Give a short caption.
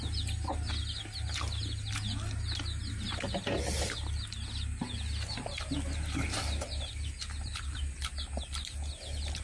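Chickens clucking and chirping in the background, a fast, continual run of short high chirps, with scattered sharp clicks and knocks over a steady low hum.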